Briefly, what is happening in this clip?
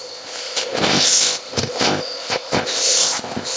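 Hoover vacuum running with its crevice tool pushed through shag carpet: a steady motor whine under surges of rushing air, with sharp clicks and crackles as pieces of dry, crispy noodle are sucked up.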